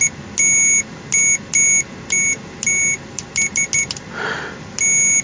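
Aneng AN101 multimeter's continuity beeper sounding as the test probes are tapped together. It gives an irregular string of steady high-pitched beeps, one for each touch: some very brief, some held about a third of a second, with a quick flurry just past the middle.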